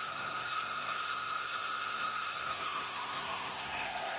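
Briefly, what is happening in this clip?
The spindle of a Kitamura Mycenter 2 vertical machining center runs at 7,000 RPM with a steady whine.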